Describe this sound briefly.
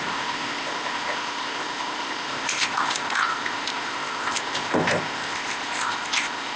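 Small irregular clicks and rattles of a universal USB charger cable's plastic connector tips as they are handled, swapped and plugged into mobile phones, over a steady background hum.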